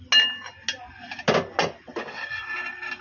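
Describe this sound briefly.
Aluminium cooking-pot lid being lifted off the pot: several sharp metal clanks that ring briefly.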